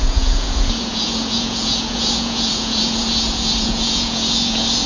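Insects chirping in a steady pulsing rhythm, about three pulses a second.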